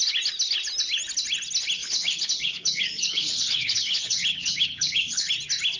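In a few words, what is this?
songbird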